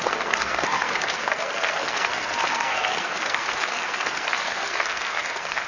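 Theatre audience applauding after a joke, dying away near the end.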